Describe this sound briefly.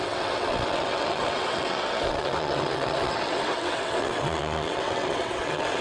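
Battery-powered 8-inch mini electric chainsaw running and cutting through green apple wood, its motor and chain going steadily.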